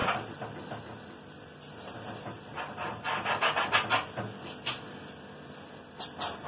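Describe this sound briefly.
A cup used as a doughnut cutter, pressed and twisted through rolled yeast dough, its rim scraping against the board underneath. There are three scratchy rubs.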